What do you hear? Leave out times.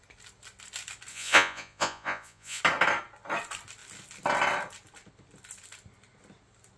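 Plastic Rubik's Cube being turned by hand during a solve: quick clicks and clacks of the layers turning.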